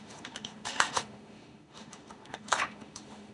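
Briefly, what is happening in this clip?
A person biting into and chewing a large burrito, heard faintly in short scattered bursts with occasional crunches and clicks.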